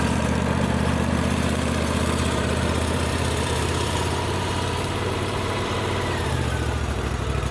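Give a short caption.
Wood-Mizer LT40 portable band sawmill's engine running steadily.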